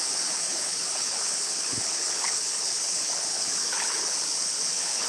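Steady, high-pitched drone of a summer cicada chorus over fainter running water, with a soft knock about one and a half seconds in.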